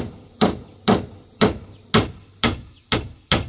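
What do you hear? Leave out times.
Claw hammer driving a nail through a corrugated roofing sheet into a bamboo frame, with a steady run of strikes.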